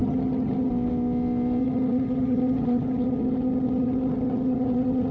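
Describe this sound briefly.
Suzuki GSX-R600 inline-four engine heard from the rider's seat: its note sinks slightly.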